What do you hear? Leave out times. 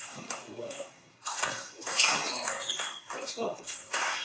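A table tennis rally.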